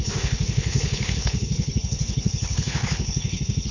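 A small engine idling steadily with a quick, even low throb. Leaves rustle briefly a few times as a hand pushes through the bushes.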